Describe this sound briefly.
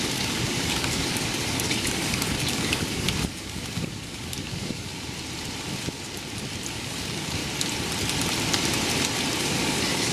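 Heavy rain falling steadily on wet paving, leaves and a metal bench.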